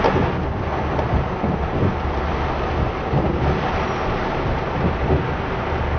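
Torrential rain drumming steadily on a large truck's cab, heard from inside. The truck's engine and tyres on the wet road rumble low underneath.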